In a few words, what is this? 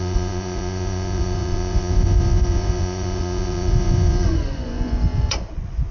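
electric motor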